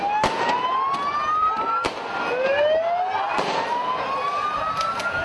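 Police vehicle siren wailing, its pitch climbing slowly twice, each rise lasting about two and a half seconds. Several sharp bangs cut through it.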